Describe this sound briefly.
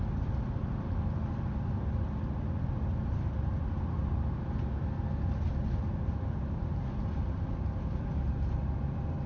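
Scania N230UD OmniCity double-decker's five-cylinder diesel engine heard from inside the passenger cabin, pulling as the bus drives along.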